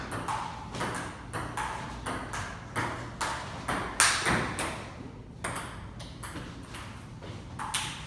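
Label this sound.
table tennis ball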